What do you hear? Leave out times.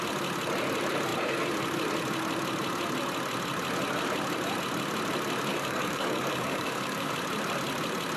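2007 Saturn Vue's 3.5-litre V6 idling steadily.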